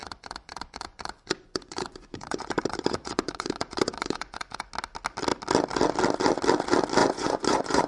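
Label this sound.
fingernail scratching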